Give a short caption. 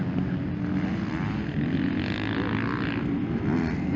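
Motocross dirt bikes racing, engines revving hard, the pitch climbing and dropping again and again as riders accelerate and back off.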